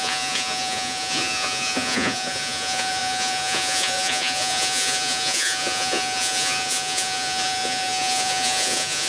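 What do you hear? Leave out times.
Baking paper rustling and crinkling as it is pulled off the roll and laid onto metal baking trays, with scattered clicks and taps.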